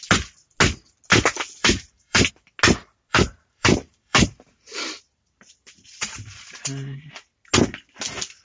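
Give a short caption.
Carving axe chopping a green-wood spoon blank held upright on a chopping stump.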